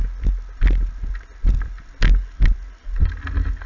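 Low wind and handling rumble on a motorcycle rider's camera microphone, with a series of irregular knocks and thumps against the mic.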